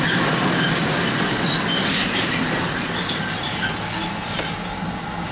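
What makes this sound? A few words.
train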